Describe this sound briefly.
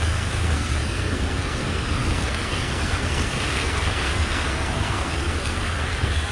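Steady hiss of rain on a wet city street, with a constant low rumble of wind on the microphone.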